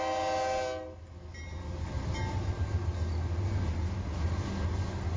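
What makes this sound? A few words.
train horn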